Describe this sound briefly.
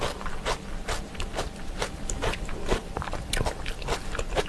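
Close-miked chewing of a mouthful of spicy beef-brisket jjamppong noodles and vegetables: a dense run of small, quick wet mouth clicks.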